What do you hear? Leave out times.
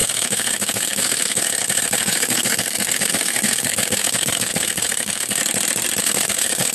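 Miniature four-stroke internal combustion engine running steadily, a rapid, even train of firing beats and light mechanical clatter.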